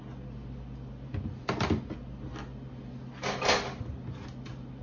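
Chef knife knocking on a plastic cutting board as peeled potatoes are cut into small pieces and handled: a handful of irregular knocks and short clunks.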